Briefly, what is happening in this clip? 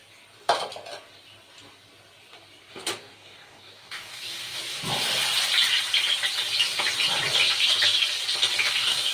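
A metal spatula clinks and scrapes against a wok as battered tempe fritters are lifted out of the oil.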